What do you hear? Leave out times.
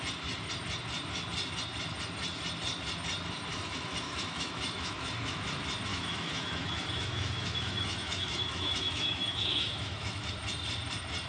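Mixed road traffic of scooters, motorcycles, auto-rickshaws and cars passing close by, a steady run of small engines and tyre noise.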